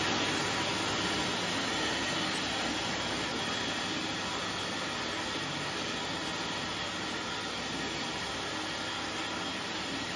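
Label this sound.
hand dryer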